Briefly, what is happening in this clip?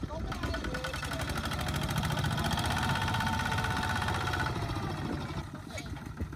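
Single-cylinder diesel engine of a Kubota two-wheel walking tractor.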